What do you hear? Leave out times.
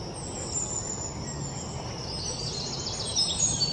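Outdoor ambience.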